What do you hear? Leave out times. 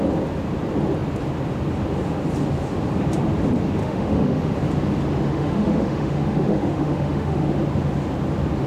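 Steady running noise of a BART train at speed, heard from inside the passenger car: wheels on rail with a low, even hum underneath.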